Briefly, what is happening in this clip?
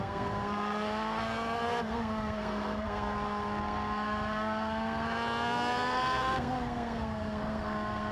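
Martini F2 single-seater race car's engine at full throttle, heard from the open cockpit. The note climbs steadily through the gears and drops sharply at each upshift.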